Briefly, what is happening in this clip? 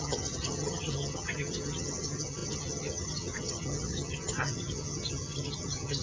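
A thin stream of tap water running steadily into a stainless steel sink while soapy hands rub lather together, with scattered small wet clicks and squelches.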